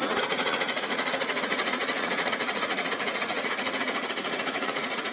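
Battery-powered toy train's small electric motor running steadily, with a fast, even rattle.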